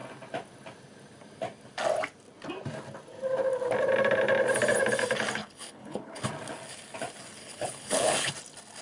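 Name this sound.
liquid spray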